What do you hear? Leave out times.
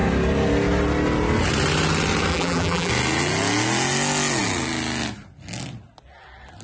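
Car engine held at high revs during a burnout.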